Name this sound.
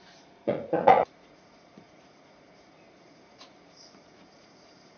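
strainer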